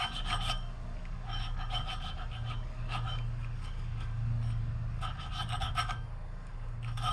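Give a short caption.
A small hand file rasping back and forth over brass brazed onto a cast-iron gear's teeth, in repeated runs of quick strokes with brief pauses and a ringing metallic tone. The file catching on the cast iron is the sign that enough brass has been taken out.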